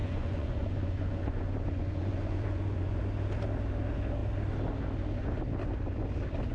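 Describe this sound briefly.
Motorcycle engine running steadily under way, a low even drone.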